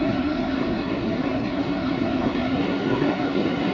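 An engine runs steadily at constant speed, its hum unchanged, while a belt conveyor pours grain into a railway hopper wagon.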